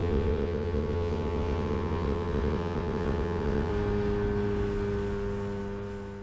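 Lambretta GP125 scooter's single-cylinder two-stroke engine running hard near its top speed, the note dropping slightly as the speed eases from about 62 to 55 mph, over wind rush. The sound fades out near the end.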